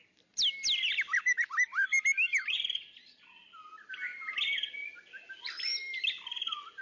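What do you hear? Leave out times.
Wild birds chirping and singing: a busy run of varied calls, fast trills and quick repeated notes.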